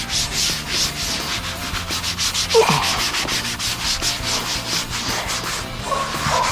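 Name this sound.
scrub brush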